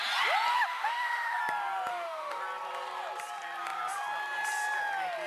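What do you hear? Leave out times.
Volleyball rally with the ball slapping hands and floor in sharp knocks, and players calling out.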